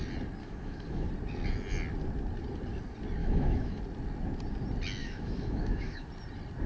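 Wind buffeting the microphone with a steady low rumble, and short bird calls from other birds three times: near the start, about one and a half seconds in, and about four and a half seconds in.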